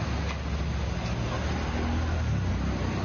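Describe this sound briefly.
Street traffic: motorcycle and car engines passing close by, giving a loud, steady low rumble.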